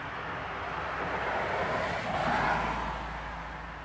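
A steady rushing noise with a low rumble that swells to a peak a little past halfway and then fades.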